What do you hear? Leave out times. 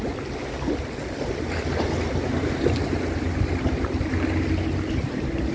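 Wind buffeting the microphone over small sea waves washing against shore rocks.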